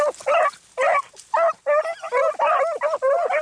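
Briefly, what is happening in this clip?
A pack of beagles baying together on a rabbit's scent line: long drawn-out bawls mixed with short choppy barks, overlapping almost without a break.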